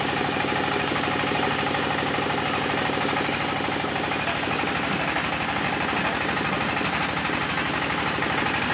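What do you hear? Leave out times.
Large vertical band saw running and ripping a slab off a whole log.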